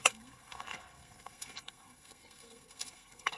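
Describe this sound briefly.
Metal ladle scraping and knocking against a kazan as stew is served.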